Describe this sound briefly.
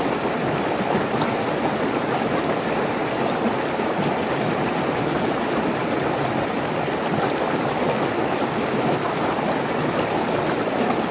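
Mountain stream rushing and splashing over rocks in small cascades, a steady, even rush of water.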